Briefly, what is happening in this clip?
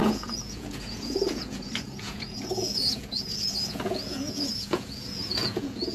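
Domestic pigeons cooing.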